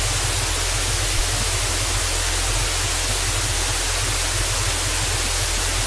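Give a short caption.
Loud, steady static-like hiss with a low hum underneath, unchanging throughout.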